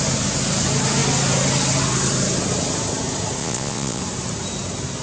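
A steady low motor hum and rumble, like a motor vehicle's engine running, loudest around one and a half seconds in and then easing off.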